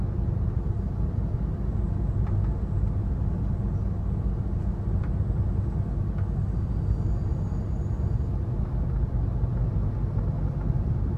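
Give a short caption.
Amtrak California Zephyr passenger train rolling along, heard from inside the car as a steady low rumble with a few faint clicks.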